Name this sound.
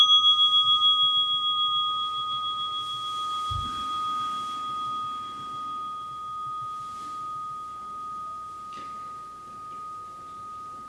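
bell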